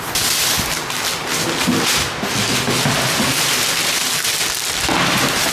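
Cardboard box flaps being opened and clear plastic wrapping rustling and crinkling as an item is unpacked, with a louder burst of crinkling about five seconds in.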